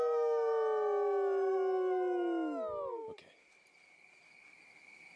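A group of people howling together in imitation of coyotes, trying to get real coyotes to howl back. Several voices hold long howls at different pitches that slide slowly downward and break off about three seconds in. After that only a faint steady high tone remains.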